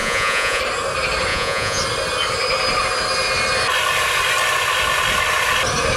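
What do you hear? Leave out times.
Small electric motors and gearboxes of a radio-controlled Huina excavator whining steadily as it slews and works its boom and bucket in the mud.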